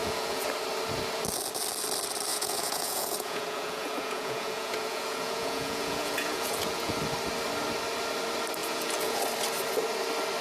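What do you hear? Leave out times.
Titanium 125 flux-core wire welder arc-welding a cracked steel joint, crackling and sizzling in three separate beads.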